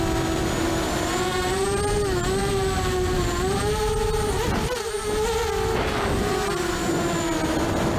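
Mini quadcopter's motors and propellers whining steadily, the pitch wavering up and down with the throttle, with a brief drop about five seconds in before picking back up.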